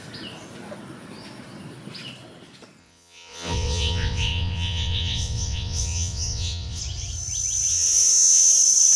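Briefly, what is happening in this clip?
Forest ambience: insects droning steadily at a high pitch, with scattered bird chirps and calls.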